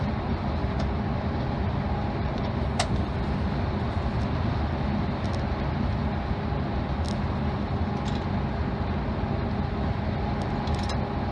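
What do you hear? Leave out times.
Steady low rumble of engine and tyre noise heard from inside a highway coach cruising at speed, with a few faint clicks.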